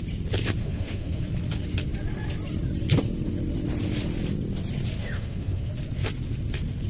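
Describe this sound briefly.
Steady high-pitched insect chorus with no break. A few sharp clicks and crackles come now and then from dry corn husks being handled and torn.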